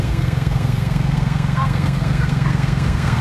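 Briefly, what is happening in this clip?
Motor scooter engine running steadily as it tows a passenger cab along a street, a continuous low rumble heard from the cab, with voices talking over it.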